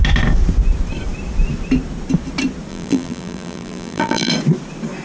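Metal hand tools clinking and tapping: a few sharp clicks, scattered light taps, then a brief ringing metallic clatter about four seconds in.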